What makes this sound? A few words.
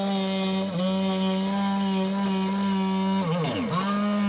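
jigsaw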